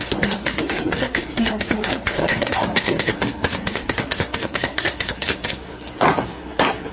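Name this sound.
clicking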